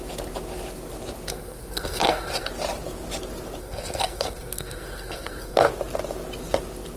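Hard plastic parts of a toy robot figure and its detachable gun clicking and knocking as they are handled and set down on a table: a few light clicks and one sharper click about three-quarters of the way through, with handling rustle near the end.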